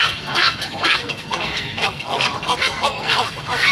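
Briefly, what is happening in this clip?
Black-crowned night herons calling in a nesting colony.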